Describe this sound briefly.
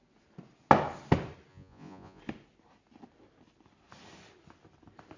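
Cardboard box handled on a hard floor.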